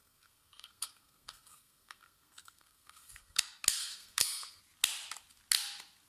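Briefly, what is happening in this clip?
Plastic case of a Tivibu TV remote control being pressed back together by hand: light plastic taps and rattles.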